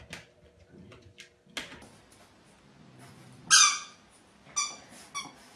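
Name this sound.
dog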